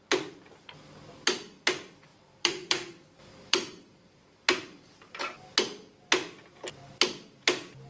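Ratchet head of a Tekton half-inch-drive click torque wrench clicking as it is worked back and forth on leaf-spring U-bolt nuts, with about two sharp metallic clicks a second and a short ring after each.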